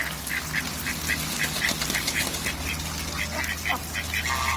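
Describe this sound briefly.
Flock of domestic ducks, Muscovies among them, quacking now and then while dabbling their bills in shallow puddles, making rapid wet clicking and chattering.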